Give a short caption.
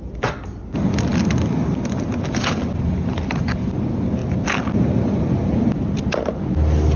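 Grocery store background noise with a steady rumble, and sharp clicks and knocks of cans and plastic tubs being handled on shelves.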